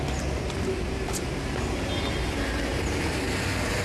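Road traffic on a wet street: a steady rush of passing vehicles, growing louder near the end as one comes closer with a low engine hum.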